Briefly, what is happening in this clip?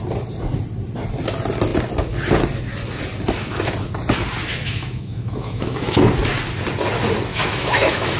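A cardboard toy box being handled and turned over in the hands, with light rubbing and small taps.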